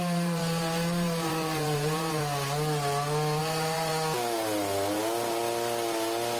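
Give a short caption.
Large two-stroke chainsaw with a long bar cutting through a big log under load.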